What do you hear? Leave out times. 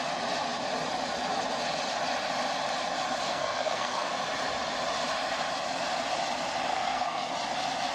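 AgustaWestland A109 Grand helicopter running on the ground, its twin turboshaft engines and turning main rotor making a steady loud turbine and rotor noise.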